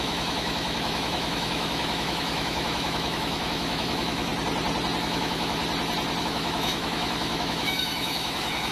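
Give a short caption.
Large 36-inch sawmill band saw running with a steady mechanical drone as it rips mindi wood into boards.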